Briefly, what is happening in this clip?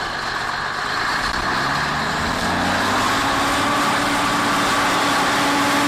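1983 International S Line SF2670 truck's diesel engine working hard under load as it drags a tractor-pull weight sled.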